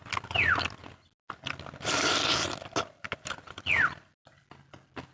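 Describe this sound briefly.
Close-miked eating by hand: fingers working rice and chicken curry, and chewing and lip-smacking as mouthfuls are taken, as many small clicks.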